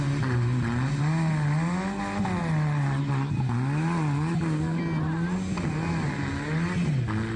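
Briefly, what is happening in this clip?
Small tractor engine revving up and down again and again as the tractor churns through deep mud.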